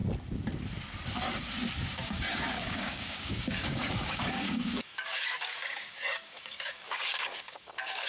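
A metal ladle stirring and scraping a thick spiced masala of onions, tomatoes and green chillies around a large metal pot, with the oil sizzling as it fries. A low rumble under the first half cuts off abruptly about halfway through.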